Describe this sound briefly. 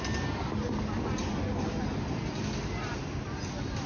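Busy city street ambience.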